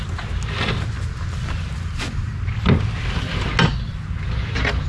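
Two short, sharp knocks a little under a second apart, over a steady low hum, with a few fainter clicks around them.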